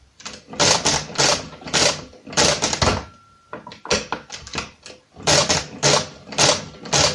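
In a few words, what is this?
mechanical calculator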